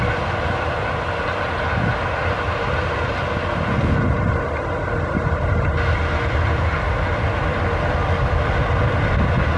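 CLAAS Lexion combine harvester running under load while cutting and threshing field beans: a steady mechanical drone, with a constant whine over a low, rumbling engine note.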